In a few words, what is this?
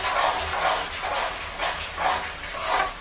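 stirring spatula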